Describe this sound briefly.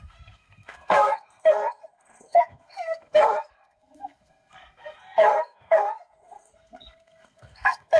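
Beagles baying.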